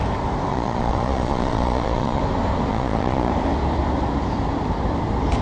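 Steady rumble of street traffic noise, with a single short click near the end.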